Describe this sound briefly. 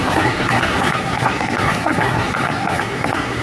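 Two golden retrievers lapping up ice-cold water from a stainless steel bowl.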